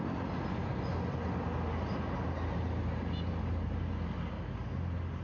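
Steady driving noise inside a moving car: a constant low engine and road hum under an even hiss, with no change in pace.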